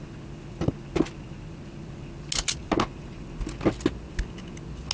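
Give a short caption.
Dupont pin crimping tool clicking as it is handled and squeezed shut on a pin: a scattered series of sharp metallic clicks.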